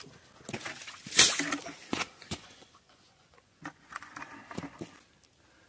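Muddy water being bailed out of a flooded post hole with buckets: scattered scoops, splashes and bucket knocks, with the loudest burst about one and a half seconds in.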